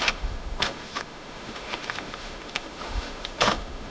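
Scattered rustles, scuffs and a few light clicks from a person moving and handling gear, the loudest rustle about three and a half seconds in.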